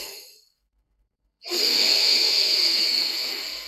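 A man breathing hard through one nostril during alternate nostril breathing, his fingers closing the other nostril. One breath fades out about half a second in, and a second long, hissing breath starts just under two seconds in and slowly fades.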